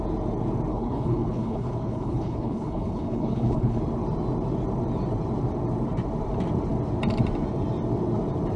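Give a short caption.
Car running at road speed of about 60 km/h, heard from inside the cabin: steady engine and tyre noise, with occasional small clicks and rattles.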